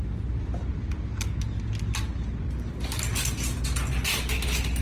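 Wire metal shopping cart being handled and pushed over concrete: metal rattles and sharp clicks, a few at first, then thick from about three seconds in, over a steady low rumble.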